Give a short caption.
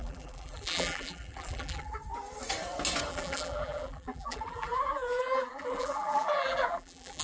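Chickens clucking and calling in drawn-out, wavering phrases, with a few sharp knocks in between.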